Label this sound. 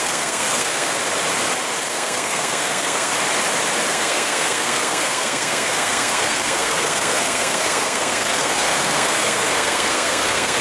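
rain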